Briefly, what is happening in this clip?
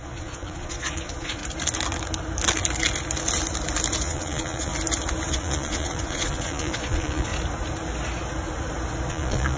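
Adobong pusit (squid in soy-vinegar sauce) simmering in a pot with a steady bubbling and sizzling.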